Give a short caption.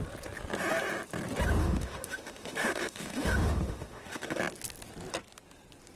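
An Arctic Cat 440 Snow Pro snowmobile's two-stroke engine is pull-started cold.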